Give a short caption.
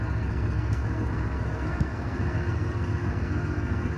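Norfolk Southern diesel freight locomotives rumbling steadily past.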